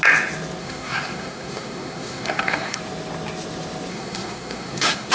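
Light plastic clicks and taps as the hinged lids of two Dash Mini waffle and griddle makers are lifted open, with a sharper click about a quarter second in and a few small ones around the middle. Near the end come two short hissing bursts, plausibly the avocado-oil spray hitting the nonstick plates.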